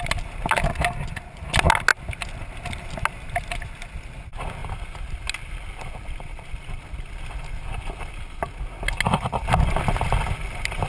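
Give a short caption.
Downhill mountain bike rattling and clattering over a rough dirt trail, with the rumble of tyres on dirt and wind on the microphone.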